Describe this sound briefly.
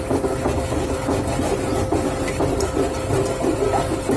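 Small stainless steel saucepan of sugar and water being swirled on the countertop without stirring to work the water into the sugar: its base rubs and scrapes against the surface in irregular strokes. A faint steady hum runs underneath.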